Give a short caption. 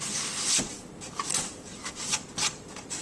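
Handling noises at a Ninja slow cooker: a few sharp clicks and knocks.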